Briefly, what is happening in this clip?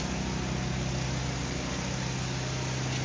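An engine running steadily at a constant speed, an even drone that does not change.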